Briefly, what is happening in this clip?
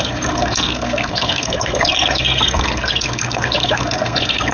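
Water trickling and dripping steadily over a stone garden water feature, broken by many small irregular splashes from a house sparrow bathing in its shallow pool.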